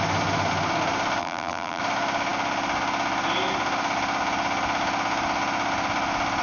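Resistance seam welding machine running, a steady buzzing, crackling noise with a fast pulsing texture; its deep low hum drops out about a second in.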